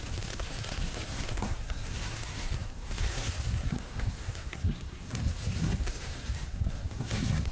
Sound effects > Natural elements and explosions
Spider web - stick - 1
Subject : Removing a spiderweb with a stick. Handheld Rode NT5 microphone with a WS8 Wind-cover. Date YMD : 2025 04 22 Location : Indoor inside a barn Gergueil France. Hardware : Tascam FR-AV2, Rode NT5 WS8 windcover. Weather : Processing : Trimmed and Normalized in Audacity. Maybe some Fade in/out.
Rode, FR-AV2, halloween, Tascam, spooky, NT5